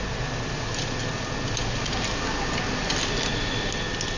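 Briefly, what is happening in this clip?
Small scattered clicks and taps of an Oppo A33w phone's cracked display assembly being handled and separated from its metal frame, over a steady background hum.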